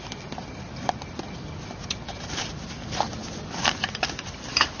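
Scattered small clicks and rustles of camping gear being handled, the loudest pair near the end.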